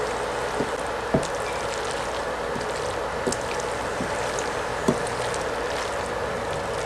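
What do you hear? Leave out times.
Spaghetti being tossed and stirred in creamy sauce in a ceramic-coated frying pan with a spatula: soft wet stirring with several light knocks of the spatula against the pan, over a steady faint hiss.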